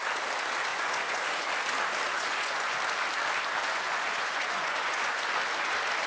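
Studio audience applauding: a steady, dense round of clapping.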